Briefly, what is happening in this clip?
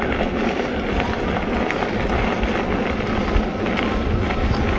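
Bicycle riding along an unpaved rail trail: steady tyre and wind noise with a low rumble and a few light ticks.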